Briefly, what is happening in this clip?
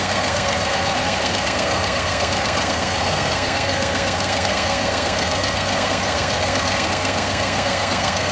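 1974 VW Super Beetle's freshly rebuilt air-cooled flat-four idling steadily, warmed up and running smoothly on a re-jetted carburettor.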